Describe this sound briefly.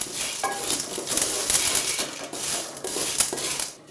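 Wooden spatula stirring unpopped popcorn kernels in oil in a metal pot, the kernels scraping and rattling against the pot in quick strokes.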